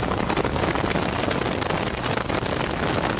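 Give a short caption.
The MiniMax ultralight's Hirth F-33 single-cylinder two-stroke engine and propeller running steadily as the aircraft taxis on grass, heard from the pilot's seat with wind noise on the helmet microphone.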